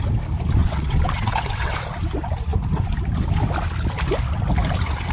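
Hands scooping and churning thick muddy water, with wet sloshing and splashing, over a steady low rumble.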